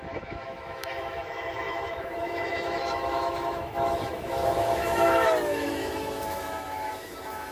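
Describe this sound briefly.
Amtrak diesel passenger locomotive sounding its air horn in one long chord as the train approaches, growing louder.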